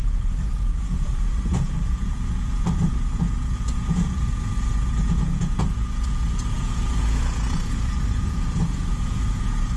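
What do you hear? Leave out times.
Truck engine running while driving.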